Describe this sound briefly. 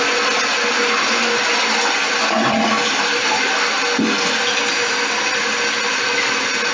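Old Gerber toilet flushing.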